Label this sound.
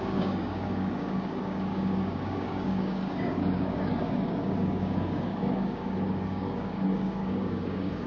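riding mower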